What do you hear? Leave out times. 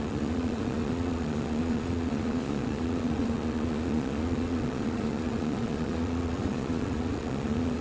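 Steady, loud drone of running machinery with a constant low hum. It does not change throughout and covers any sound of the hand work.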